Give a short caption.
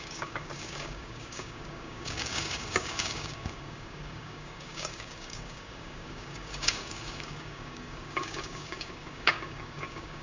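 Kitchen handling of cooked French fries.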